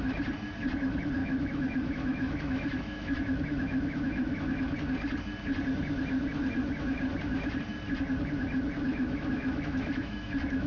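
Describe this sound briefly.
Creality K1C CoreXY 3D printer printing at high speed: the motors whine as the print head sweeps back and forth, with the fans running.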